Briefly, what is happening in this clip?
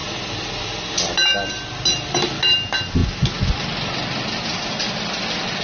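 Stainless steel pestle striking and pounding in a stainless steel mortar of chili, garlic and salt.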